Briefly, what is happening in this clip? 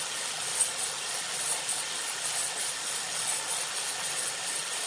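Electric angle grinder with a carving disc grinding into a log turning on a wood lathe: a steady high-pitched grinding.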